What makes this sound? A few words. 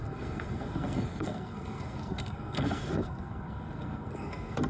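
boat knocks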